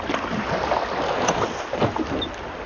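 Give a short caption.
Wooden rowboat being rowed: oars knocking and creaking in their oarlocks and the blades splashing through choppy water.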